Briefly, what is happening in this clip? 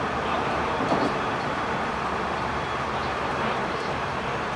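JR Central 373 series electric train running at speed, heard from inside the motor car: a steady rumble of wheels on rail and running gear.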